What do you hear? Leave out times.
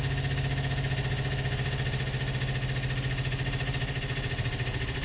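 Hydraulic press running steadily with a low hum and rapid pulsing as the ram bears down on a 35 mm brass padlock.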